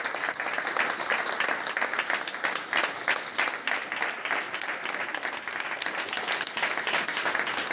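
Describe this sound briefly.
Audience applauding: a large crowd clapping steadily throughout, with voices mixed in.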